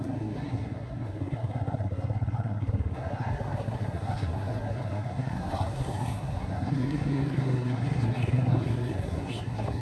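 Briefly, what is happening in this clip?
Busy market street ambience.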